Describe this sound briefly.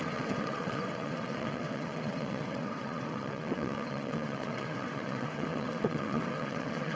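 A 7.25-inch gauge diesel miniature locomotive running steadily as it hauls the train, heard from a riding car, with wheels clicking over the rail joints now and then.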